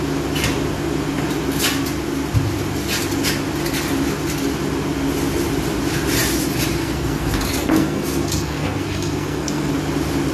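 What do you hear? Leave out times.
Floor tiles being set in mortar by hand: scattered knocks and clinks of tile on tile and on the floor.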